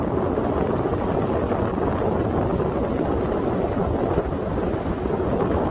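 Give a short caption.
Sea Ray motorboat under way at a steady speed: engine noise mixed with rushing water and wind buffeting the microphone, unchanging throughout.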